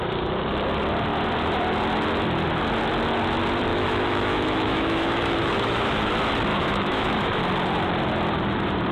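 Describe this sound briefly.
Small dirt bike engine running hard while riding over a rough grass track, its pitch rising and falling over and over as the throttle is opened and closed.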